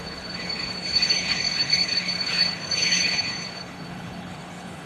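CJ Gem 4/4 401 locomotive rolling slowly into the station, its wheels squealing high-pitched through the curve, loudest from about one to four seconds in, over a steady low hum.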